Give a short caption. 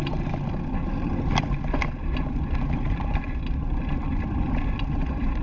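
Bicycle ride heard through an action-camera microphone: a steady low rumble of wind on the microphone and tyres rolling on a paved path, with a few sharp knocks from bumps.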